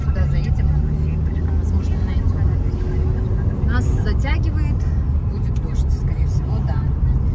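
Car interior noise while driving: a steady low rumble of engine and road. A short burst of a person's voice comes about four seconds in.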